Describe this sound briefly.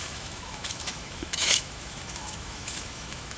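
Charcoal fire crackling under a pork leg roasting on a rack of sticks.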